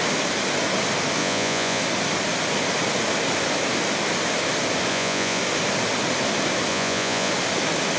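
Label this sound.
noise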